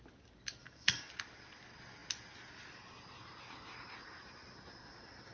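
Handheld butane torch: a few sharp clicks, the loudest about a second in, as it is picked up and lit, then a faint steady hiss of the flame as it is passed over wet acrylic pour paint.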